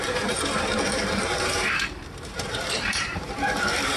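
AZL Z scale GP9 model locomotive running on its track with a faint steady motor whir, with a few light clicks.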